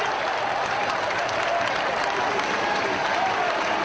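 Football crowd celebrating a goal: many people clapping and cheering at once, a steady wash of applause with the shouting of massed voices.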